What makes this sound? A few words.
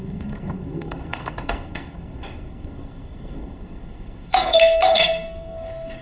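metal ringing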